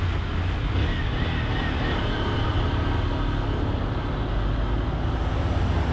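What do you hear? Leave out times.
Honda CG 160 Titan's single-cylinder four-stroke engine running steadily as the motorcycle climbs a mountain road, under a constant rush of wind and road noise.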